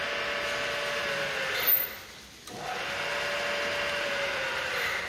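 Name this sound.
milling machine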